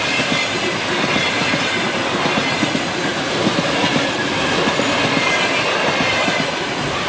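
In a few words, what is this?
passenger train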